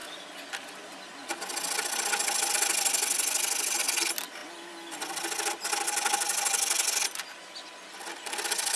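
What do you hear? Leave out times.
Handsaw cutting through a wooden strip.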